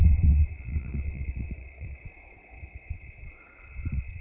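Night crickets chirping in one steady, unbroken trill, under a low, uneven rumble that is loudest in the first second and comes back near the end.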